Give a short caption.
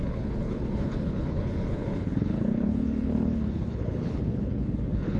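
Honda TMX 125 single-cylinder four-stroke motorcycle running under way, its engine hum buried in a steady low rumble of wind on the helmet microphone.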